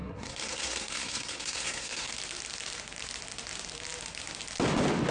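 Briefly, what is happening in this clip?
About a dozen loud firecracker (Böller) bangs going off one after another, each dying away in an echo.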